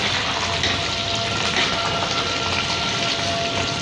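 Thick chicken and lentil daal sizzling and simmering in a pot as it is stirred with a wooden spoon, with a couple of light clicks of the spoon about one and two seconds in.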